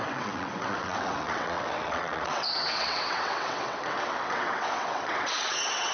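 Table tennis rally: the ball clicking off the bats and the table in quick alternation, about two to three hits a second.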